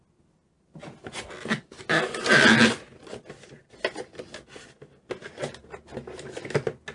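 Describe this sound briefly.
Cardboard and plastic toy packaging being handled and opened: irregular rustling, scraping and clicking of the box.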